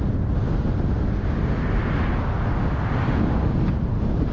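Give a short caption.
Wind buffeting the microphone of a moving car over a steady low road and tyre rumble.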